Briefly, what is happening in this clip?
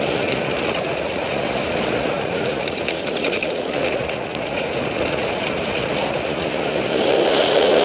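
Mountain bike riding fast on a dirt singletrack.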